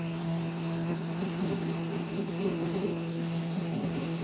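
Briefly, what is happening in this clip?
Milling machine cutting a workpiece, a steady machining noise.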